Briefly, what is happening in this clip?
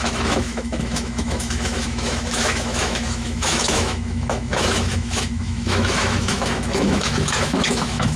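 A cardboard shipping box being opened by hand: irregular rustling, scraping and tearing of cardboard and packing.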